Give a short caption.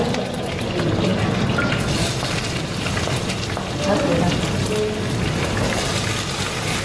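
Onions sizzling steadily as they fry in hot oil in a frying pan, stirred with a spatula.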